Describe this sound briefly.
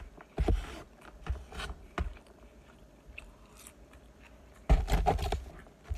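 Close-up eating sounds: chewing and crunching on lettuce and food, with a metal spoon scraping and clicking in a takeout container.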